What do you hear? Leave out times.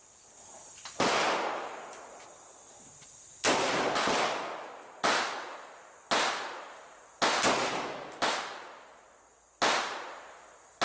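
A DPMS Oracle AR-15 firing .223 rounds semi-automatically: about a dozen rifle shots, each with a trailing echo.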